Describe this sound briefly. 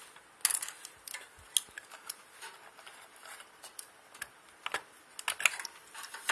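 Irregular sharp clicks, taps and small clatters as a screwdriver pries plastic wire connectors off terminals and knocks against the sheet-metal frame of a Daewoo microwave oven being taken apart.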